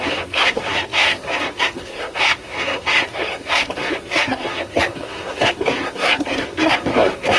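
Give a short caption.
Footsteps on gravel and a few scattered knocks.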